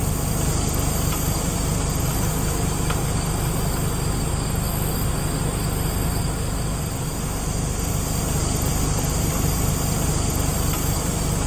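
Pickup truck engine idling with a steady low rumble, under high-pitched insect chirping that pulses evenly.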